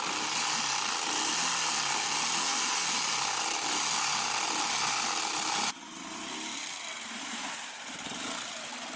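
Small Mariner outboard motor running, its cooling water flowing again after a new water-pump impeller was fitted. About six seconds in the sound drops suddenly and the engine is heard fainter, from farther off as the dinghy moves away.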